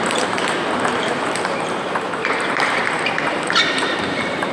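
Table tennis balls clicking on tables and rackets: scattered sharp, lightly ringing ticks, the clearest bunched about halfway through, over a steady background hiss in a hall of several tables.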